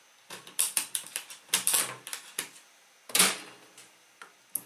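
Sharp microwave oven's mechanical control knob being turned, with a quick run of detent clicks and one louder clack about three and a half seconds in. Near the end the oven switches on and runs with a steady low hum.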